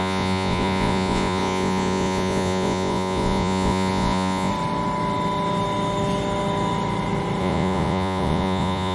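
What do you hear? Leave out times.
Deckel Maho DMU 50 eVolution CNC machining center running: a steady machine hum carrying several whining tones.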